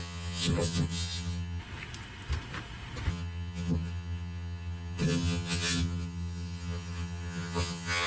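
Scattered knocks and clinks of objects being handled, the loudest a sharp clank about four and a half seconds in, with a brief rustling scrape near the end.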